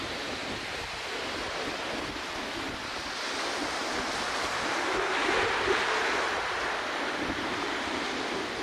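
Baltic Sea surf breaking and washing on a sandy beach, a steady rush that swells louder about five seconds in, with wind buffeting the microphone.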